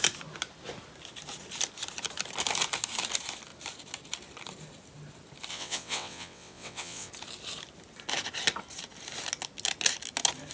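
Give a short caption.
Thin paper rustling and crinkling in irregular bursts as a sheet of translucent pattern paper is handled and cut with small snips.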